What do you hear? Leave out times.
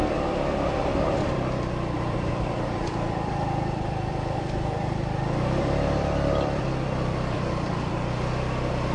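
Italika D125 mini scooter's 125cc engine running while riding, its pitch rising and falling gently with the throttle, over a heavy low rumble.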